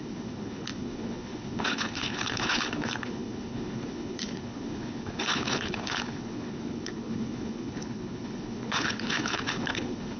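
Small plastic BeadOs beads clicking and rattling as they are picked from a plastic sorting tray and set on a plastic pegboard, in several short flurries of light clicks. A faint steady hum lies underneath.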